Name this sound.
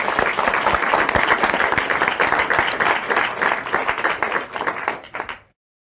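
applause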